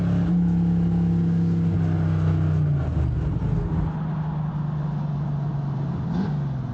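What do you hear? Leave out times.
Small-block Chevy V8 of a square-body Chevy C10 drift truck running as the truck drives.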